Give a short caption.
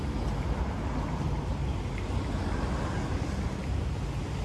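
Steady low rumble of urban outdoor noise.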